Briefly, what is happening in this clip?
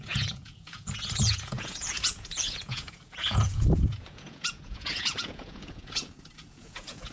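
European starlings squabbling at a feeder: squeaky whistles and chattering calls that slide up and down in pitch, with a scatter of clicks.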